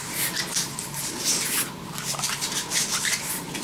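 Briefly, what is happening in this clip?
PTFE thread-seal tape being pulled off its roll and wound around the threads of a chrome radiator tail.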